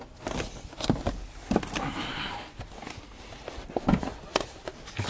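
Heavy felt-backed mass-loaded vinyl floor liner being handled and pushed into place over foil-faced sound deadener on a truck's cab floor: soft rustling and scraping with scattered light taps.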